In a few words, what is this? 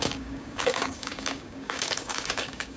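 plastic packaging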